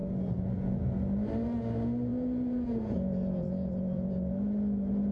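Mercedes 190E 2.3-16V rally car's four-cylinder engine pulling hard, heard from inside the cabin. Its pitch steps up and climbs, then drops sharply about three seconds in at a gear change before rising again.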